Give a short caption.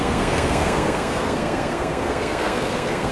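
Ocean surf.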